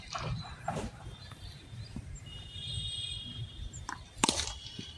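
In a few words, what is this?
cricket bat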